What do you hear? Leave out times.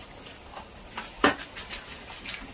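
A steady, high cricket trill, with scattered clicks and knocks of kitchen containers and utensils being moved by hand.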